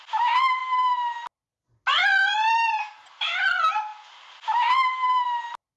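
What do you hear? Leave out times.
Domestic cat meowing repeatedly.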